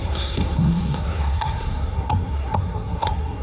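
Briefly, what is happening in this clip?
Ratchet wrench and metal parts worked on a car's steering column.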